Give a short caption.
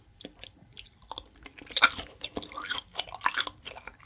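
Close-miked chewing of raw beef (yukhoe), a dense run of small moist clicks and squelches that comes and goes in bouts.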